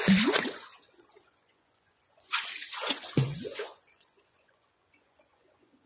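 PVC hand suction dredge working in shallow creek water: two strokes about two and a half seconds apart, each a splashy gush of water with a short gurgling rise in pitch.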